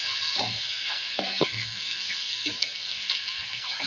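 Spiced onion-tomato masala sizzling in hot oil in a metal pot while a wooden spoon stirs it, with a few short knocks and scrapes of the spoon against the pot. This is the bhuna stage, frying the masala until it cooks through.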